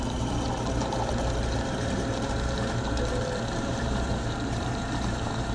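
Steady mechanical hum of a running machine: a constant low drone with several steady higher tones over it.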